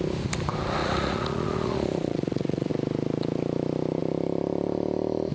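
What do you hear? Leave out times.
Yamaha WR250R dual-sport motorcycle's single-cylinder engine running under the rider, its pitch rising and falling several times as the throttle is opened and closed.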